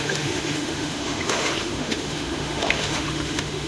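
Pond water lapping and trickling, with a few small splashes, over a steady low hum; a sharp knock near the end.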